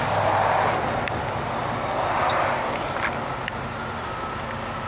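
Motor vehicle noise: a steady low hum under a rushing sound that swells and fades every second or two, with a few sharp clicks.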